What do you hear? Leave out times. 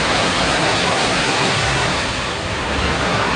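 Small surf waves breaking and washing up a sandy beach.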